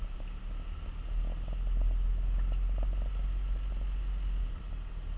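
Low, steady engine and road rumble heard from inside a pickup truck's cab as it drives, with a few faint small knocks and rattles.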